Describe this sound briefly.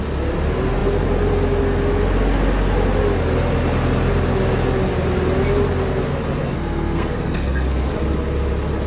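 Heavy machine's engine running steadily while its hydraulic boom is worked.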